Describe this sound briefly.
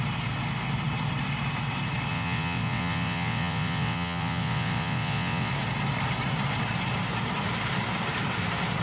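Tracked rice combine harvester at work, cutting and threshing rice: its engine drones steadily under the clatter of the machinery.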